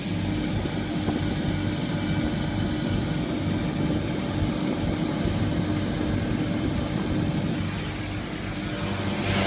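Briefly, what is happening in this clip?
Tractor engine running under load while a Kuhn disc mower cuts grass, heard from the cab as a steady mechanical hum.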